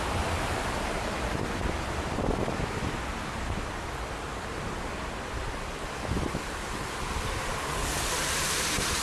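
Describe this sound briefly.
Wind rumbling on the microphone over steady outdoor street noise.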